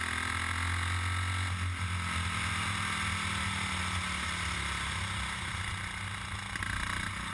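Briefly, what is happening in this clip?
Racing kart's small single-cylinder engine heard onboard while the kart laps the track.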